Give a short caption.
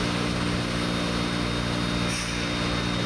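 Spindle of a Thermwood M-90 five-axis CNC router running as its cutter mills MDF: a loud, steady machine noise over a constant hum.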